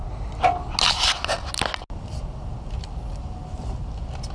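Rustling and scraping from wires being handled inside a truck's wheel well, with a few sharp bursts in the first two seconds, then a steady low background rumble.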